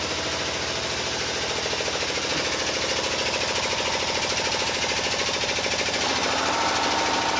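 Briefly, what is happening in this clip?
Air-powered jack running with a steady fast pulsing as it raises the truck's front end.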